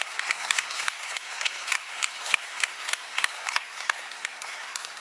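Audience applauding, with loud, sharp claps from hands close to the microphone standing out over the wash of the crowd's clapping; it eases off slightly near the end.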